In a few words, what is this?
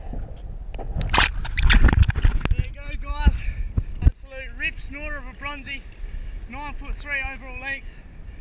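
water splashing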